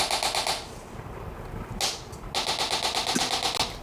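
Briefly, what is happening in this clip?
Handheld electromechanical impulse adjusting instrument firing against the neck.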